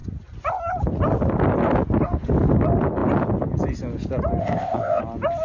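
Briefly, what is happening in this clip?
Beagles barking and baying while trailing a rabbit's scent.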